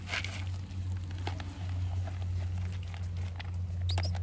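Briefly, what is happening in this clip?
Puppies eating from plastic bowls: scattered small clicks, scrapes and rustles of muzzles in the bowls and paws shifting on dry leaf litter, over a steady low hum.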